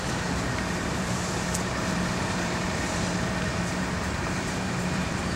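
Steady outdoor background noise: an even hiss and rumble with a low steady hum, such as road traffic gives.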